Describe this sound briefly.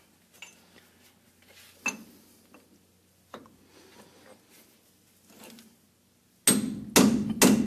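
Hammer blows on a Dana 44 front axle's stub axle, struck to drive it loose. A few light taps come first.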